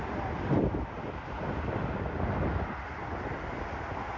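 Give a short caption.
Twin-engine jet airliner's engines running at takeoff thrust, a steady roar as it accelerates down the runway.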